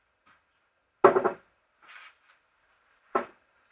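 Two sharp wooden knocks, about two seconds apart, as a timber plank is handled against the underside of a plywood boat hull, the first the louder.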